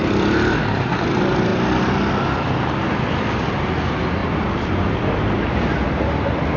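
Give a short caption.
Busy street ambience: traffic running with indistinct voices in the background.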